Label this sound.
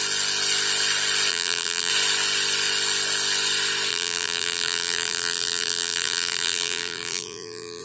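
hiss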